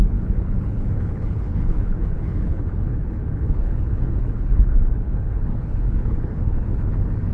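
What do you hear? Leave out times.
Small motor-driven log splitter running, a steady low drone, with its wedge splitting logs fed against it by hand.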